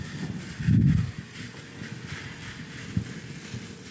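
Crepe batter sizzling in a hot nonstick skillet as it is poured in and the pan is tilted to spread it, with a short dull knock about a second in.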